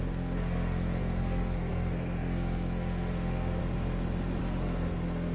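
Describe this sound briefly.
Polaris Sportsman ATV engine running steadily while being ridden.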